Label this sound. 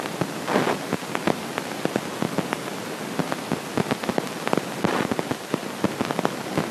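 clicks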